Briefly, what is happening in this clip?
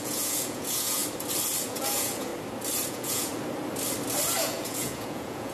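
Manual chain hoist being worked by hand, its steel chain rattling through the block in short, irregular bursts as the motor is lowered, over a steady background hum.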